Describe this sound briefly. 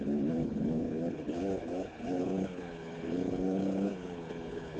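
2018 Husqvarna TX 300's two-stroke single-cylinder engine under load, revving up and down as the throttle is worked.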